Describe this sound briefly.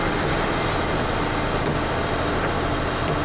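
Western Star semi truck's diesel engine running steadily in the cab as the fully loaded truck descends a steep grade in third gear direct.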